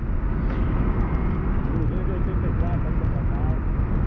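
Yamaha MT-03 motorcycle riding at highway speed: a steady, loud rush of wind on the microphone over the engine and road noise.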